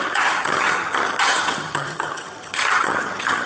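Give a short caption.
Table tennis ball hit back and forth, quick sharp clicks of the ball on the paddles and bouncing on the table, in rallies broken by short pauses.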